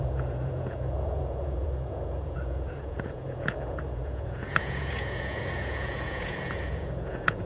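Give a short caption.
Wind rumbling steadily on a body-worn camera's microphone at altitude, with scattered small clicks and taps.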